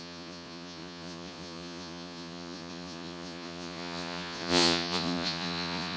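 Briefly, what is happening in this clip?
Car crash: steady road noise from a moving car.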